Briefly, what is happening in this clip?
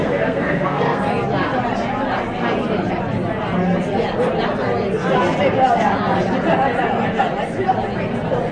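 A roomful of people talking in pairs at once: a steady din of many overlapping conversations, with no single voice standing out.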